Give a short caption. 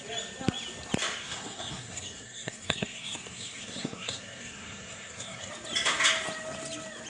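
A crowd of Pekin ducklings peeping continuously, many high, short calls overlapping.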